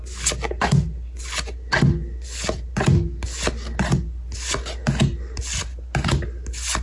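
Pokémon trading cards being slid one at a time off a small hand-held stack: a short papery scrape with each card, irregular at about one or two a second.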